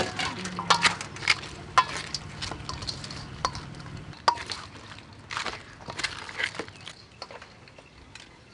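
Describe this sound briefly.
Raw blue crab and sliced bitter gourd being tossed together in a stainless steel bowl by hand and spoon.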